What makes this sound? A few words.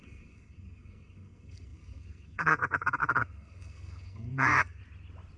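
duck call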